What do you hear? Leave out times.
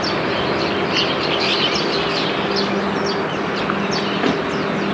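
Birds chirping again and again over a steady low hum and background noise.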